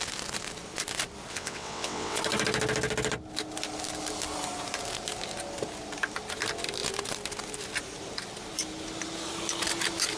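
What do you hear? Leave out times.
Hand tools working a wooden window frame.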